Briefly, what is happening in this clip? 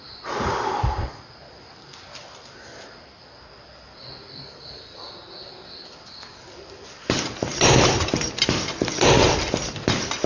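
High-pressure hand pump charging a PCP airgun: a long run of evenly spaced air strokes.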